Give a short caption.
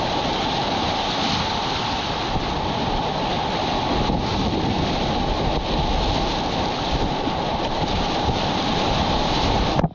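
Rushing whitewater rapids, a steady loud wash of water mixed with wind buffeting the microphone.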